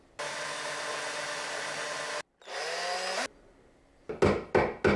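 Cordless drill with a small twist bit running in two spells, about two seconds and then about one second, the second spinning up with a rising whine, to drill a small cross-hole through a thin aluminium tube. About four sharp, loud clicks follow near the end.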